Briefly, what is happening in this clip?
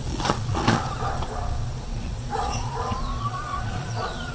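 Chickens clucking faintly, with the rustle of potato stalks and soil as a girl digs by hand.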